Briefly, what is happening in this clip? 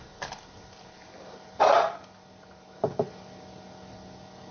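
Wire potato masher pounding boiled potatoes and carrots in a nonstick saucepan: irregular knocks and scrapes of metal against the pan, with a few louder ringing clanks.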